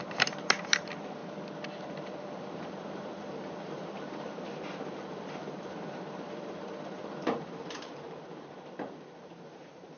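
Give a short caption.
Fasco Heat Cycler industrial ceiling fan running on high: a steady rush of air from the blades over a steady motor hum.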